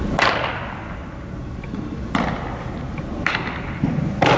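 Four sharp knocks of baseball fielding practice echoing in a large indoor hall, a ball being hit and caught, the last knock the loudest.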